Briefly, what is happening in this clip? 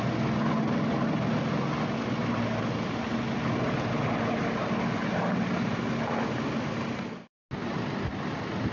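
Piston engines of two light propeller aircraft flying overhead, a steady drone whose pitch drifts up and down as they pass.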